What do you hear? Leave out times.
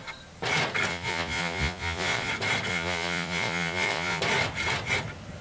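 A 12-volt VW flywheel turned by hand inside a 6-volt transaxle bell housing, its ring gear scraping against the housing in a run of rapid rasping strokes.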